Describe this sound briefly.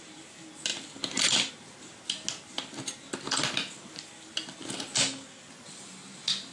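Sharp metallic clicks at irregular intervals, a few of them louder, as .45 ACP cartridges are pressed one at a time into a SIG 1911 factory 7-round magazine, each round snapping down under the feed lips.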